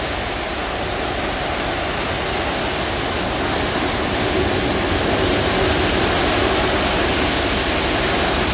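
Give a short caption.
Steady rushing hum of the cruise ship "The World" passing close along the canal.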